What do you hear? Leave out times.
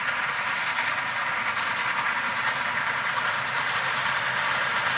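Union Pacific Big Boy 4014, a huge articulated 4-8-8-4 steam locomotive, approaching and running past at close range.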